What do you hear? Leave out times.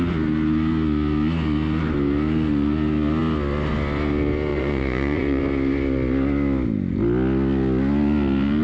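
Honda CRF250R dirt bike's single-cylinder four-stroke engine being ridden, the revs rising and falling over and over with throttle and gear changes.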